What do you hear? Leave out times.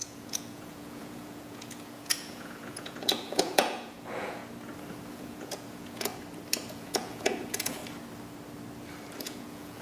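Ratchet and socket on the ignition coil pack's bolts and nuts, with scattered metallic clicks and clinks of tool and hand work in the engine bay.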